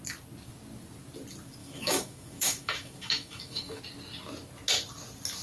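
Plastic spoon clicking against a clear plastic bowl of cereal and milk: a few sharp, scattered clicks, the loudest about two and a half seconds in and again about four and a half seconds in.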